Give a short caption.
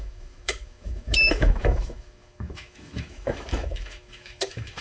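HFS two-stage 12 CFM vacuum pump running steadily with a constant whine, pulling vacuum on the table.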